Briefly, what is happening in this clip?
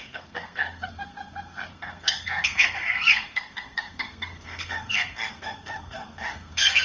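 A pair of Indian ringneck parakeets calling and chattering: repeated bursts of fast, pulsed high calls, several of them loud and some sliding down in pitch, with quieter chatter in between.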